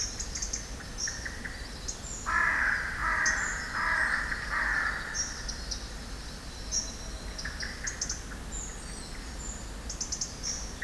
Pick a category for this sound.
Soundscapes > Nature